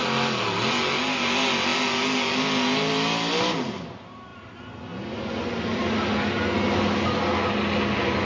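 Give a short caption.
Mini modified pulling tractor's engine at high revs under load, dragging the weight-transfer sled, its pitch wavering as it pulls.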